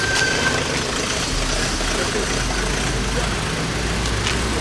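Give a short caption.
A vehicle engine idling steadily, with faint voices in the background and a few light knocks.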